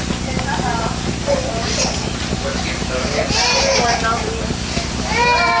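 Indistinct high-pitched voices of people in a room, with two louder outbursts, one about three seconds in and one near the end, over a steady low hum.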